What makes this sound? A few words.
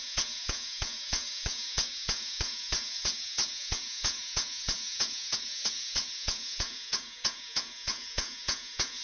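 hammer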